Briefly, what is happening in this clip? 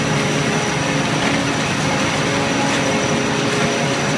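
Concrete mixer truck's diesel engine running steadily, a constant hum with no change in speed.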